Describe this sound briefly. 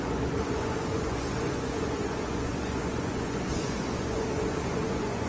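Tunnel car wash running with a car inside: Holz rotating cloth wrap brushes and side washers spinning against the car, with water spraying and drive motors running. A steady wash noise with a constant hum under it.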